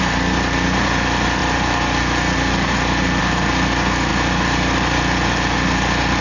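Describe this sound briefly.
Generac GP5500 portable generator engine running steadily, powering a stick welder.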